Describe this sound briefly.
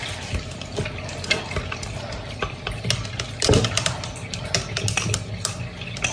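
A thin stick stirring a milky liquid in a tall glass, clicking and tapping against the glass.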